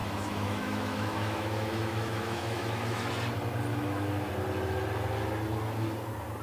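Engines of a few minivans racing around the oval make a steady drone, with their pitch slowly rising and falling as the vans go through the corners and straights.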